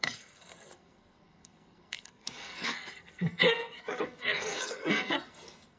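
People laughing and talking indistinctly, in two spells from about two and a half seconds in and again near the end, after a short sharp noise about half a second in.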